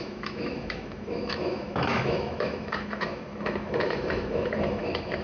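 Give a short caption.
Small screws being picked up and driven by hand screwdriver into the plastic housing of a stick blender during reassembly: faint scattered clicks and ticks.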